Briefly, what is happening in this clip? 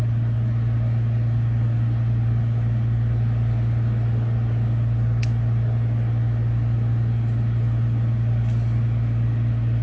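Steady low hum of an electrical or mechanical device, unchanging throughout.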